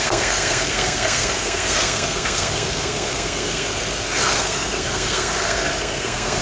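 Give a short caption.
Chicken in thick coconut-milk curry paste simmering in a stainless steel wok with a steady hiss, while a wooden spatula and metal spoon stir and turn the pieces.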